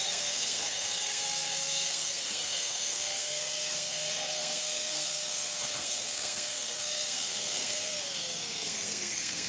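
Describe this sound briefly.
Angle grinder grinding steel.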